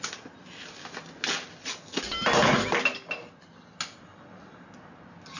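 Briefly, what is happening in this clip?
Crinkling and rustling of a foil coffee-bean bag being opened and handled, with scattered clicks and knocks of things set down on a countertop.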